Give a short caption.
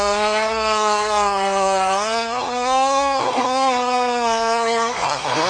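Two-stroke Stihl chainsaw running at high revs while cutting into a tree trunk. Its engine pitch sags and recovers a few times as the cut loads it.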